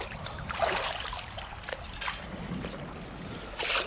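Water sloshing and splashing as a perforated metal sand scoop full of sand is shaken in shallow sea water, the sand washing out through its holes, with a few louder splashes.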